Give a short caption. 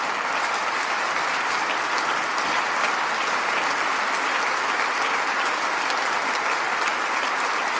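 Large audience applauding steadily, a dense, even clapping that holds at one level throughout.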